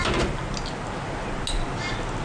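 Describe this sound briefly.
A few light clicks and one short scrape: a glass jar's lid being twisted off and a metal spoon knocking inside the jar as chilli paste is scooped out.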